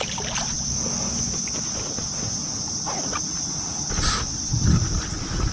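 Steady high-pitched insect chorus, with a few light knocks and clicks.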